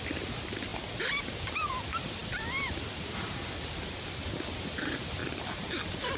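Young kittens mewing faintly: a few short, high mews that rise and fall in pitch, about one and a half and two and a half seconds in, with faint rustling of the kittens moving on a fleece blanket later on.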